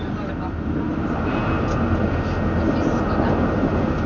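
Steady low rumble of a moving train, slowly growing louder.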